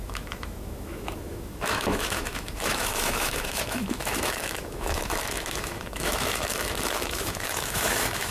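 Plastic packaging bag crinkling as it is handled and unwrapped, starting about one and a half seconds in with a sharp snap and going on in repeated bursts.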